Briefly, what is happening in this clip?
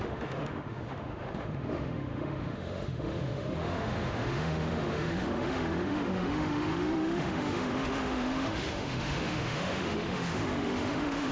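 Motocross bike engines revving hard, the pitch rising and falling again and again with throttle and gear changes.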